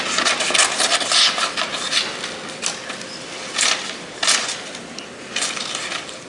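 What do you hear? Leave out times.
Razor blade cutting through a sheet of painted collage paper: crisp, irregular scratching and crackling strokes in bursts.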